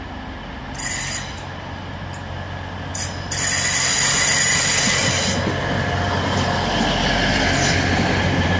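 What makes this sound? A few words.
train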